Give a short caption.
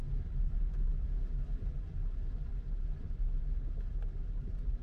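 A car driving along at a steady pace: a continuous low rumble of engine and road noise, with no clear rise or fall in engine speed.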